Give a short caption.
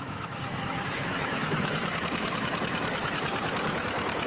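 Tractor engine running steadily.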